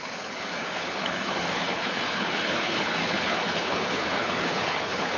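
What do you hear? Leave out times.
Steady rushing street background noise.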